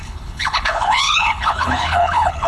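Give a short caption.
Young Australian magpie calling at close range.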